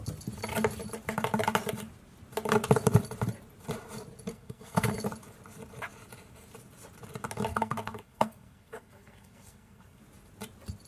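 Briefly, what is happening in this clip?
Cats scrabbling and scratching at the inside of a cardboard box, batting at a toy poked through a hole.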